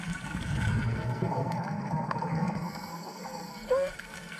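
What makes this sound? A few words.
scuba bubbles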